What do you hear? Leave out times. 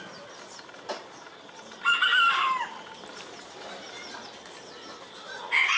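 Chicken calls.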